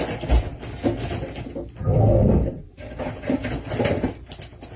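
Pine-scented laundry paste being squished by hand: dense crackling squishes, with a louder, lower squelch a little past the middle.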